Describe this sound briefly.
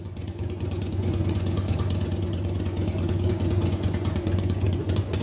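Harley-Davidson Softail Cross Bones V-twin running loud through Supertrapp X pipes with the baffles and end caps removed, idling and being revved.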